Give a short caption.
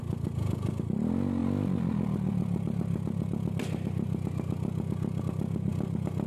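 Yamaha Mio Soulty scooter engine running and being revved, with sharp cracks from the exhaust scattered through: rapid backfire set off by an interrupter relay cutting the ignition.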